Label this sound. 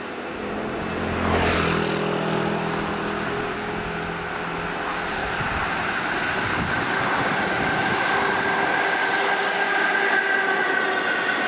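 freight train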